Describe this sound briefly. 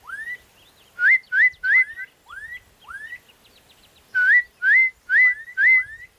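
Black-capped donacobius singing.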